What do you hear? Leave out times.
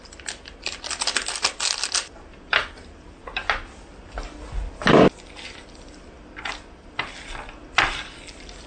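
Chopsticks mixing black bean sauce into a plate of instant noodles: sticky rustling of the noodles with sharp clicks and taps of the chopsticks against the plate.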